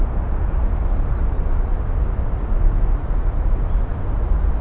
kyu shiba-rikyu gardens, tokyo - birds